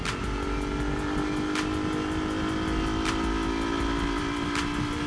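Yamaha R15 sportbike's single-cylinder engine running at a steady cruise, with wind rushing over the camera. A faint sharp tick recurs about every second and a half.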